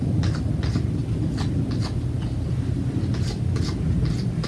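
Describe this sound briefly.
Sanding sponge rubbed lightly back and forth over a plastic outlet cover plate, scuffing its surface before painting.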